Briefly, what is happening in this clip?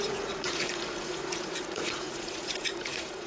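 Wooden chopsticks click and tap against a ceramic bowl while spaghetti is tossed and mixed with a mayonnaise and natto sauce.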